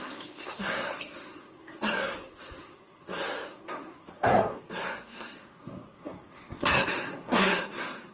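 Water splashing at a bathroom sink in short bursts, mixed with a man's heavy, ragged breaths and gasps, a sign of him feeling ill; one sharp, louder splash or gasp comes about four seconds in.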